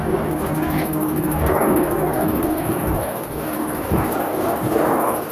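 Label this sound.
vehicle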